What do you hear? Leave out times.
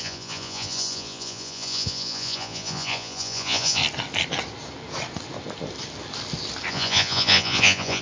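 A pug sniffing and mouthing a plush fox squeaker toy, with short snuffles and rustles.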